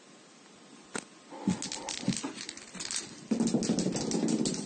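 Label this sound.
handling noise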